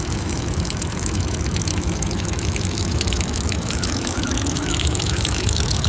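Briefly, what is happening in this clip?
Thin stream of water trickling out of a hole drilled in the side of a self-watering planter, draining standing water left in it by heavy rain.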